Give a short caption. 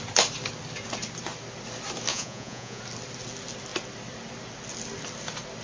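Cardboard packaging and plastic wrapping being handled: scattered taps, clicks and rustles.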